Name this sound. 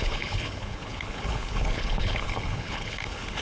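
paddle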